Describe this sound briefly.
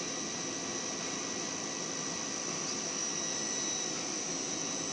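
Twin-screw snack food extruder line running: a steady machine drone with a constant high whine.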